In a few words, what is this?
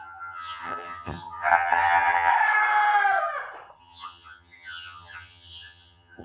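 rooster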